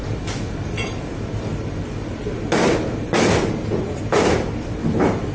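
Four sharp, heavy knocks on a hard surface, starting about two and a half seconds in and coming roughly half a second to a second apart, each with a short ringing tail, the last one softer. A steady low hum runs underneath.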